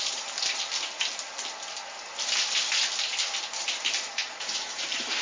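Water from a garden hose spraying onto a horse and splashing on the wet floor of a wash stall: a steady splashing hiss that eases briefly about two seconds in, then picks up again.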